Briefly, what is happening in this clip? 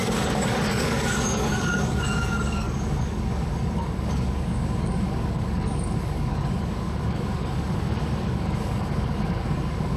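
Hankai Tramway streetcars: a steady rumble as a tram rolls through a street crossing among road traffic.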